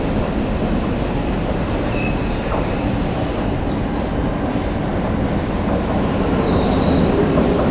Am Hauptbahnhof Ebene A // gegenüber Gleis, Frankfurt am Main, Deutschland - S-Bahn in Corona Times
While a week ago there were constant anouncements (that I did not record unfortunately) to keep the distance because of the corona virus, at this wednesday this was totally absent. Recorded with Tascam DR-44-WL.
Hessen, Deutschland, 15 April 2020, 15:10